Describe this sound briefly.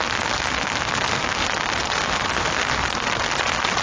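Steady rain falling, with many close drops tapping on a fishing umbrella canopy overhead as a constant stream of small ticks.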